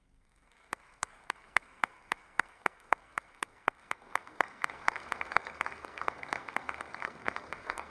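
Starting about half a second in, one person clapping close to a microphone in a steady rhythm of sharp claps, a little over three a second. From about halfway through, applause from a small audience joins and grows beneath the claps.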